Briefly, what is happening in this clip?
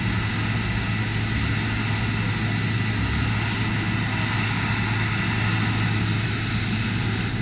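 Horizontal machining center's spindle milling a hard material, not aluminum: a steady cutting noise with a thin constant whine over a low hum.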